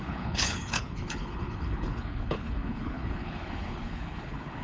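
Chain-link gate clanking and rattling, with a bright metallic ring about half a second in, over a steady low rumble of outdoor noise. A few scattered footstep clicks follow.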